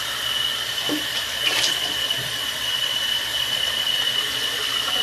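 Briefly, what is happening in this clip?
Safety razor scraping faintly through lathered stubble in short repeated strokes.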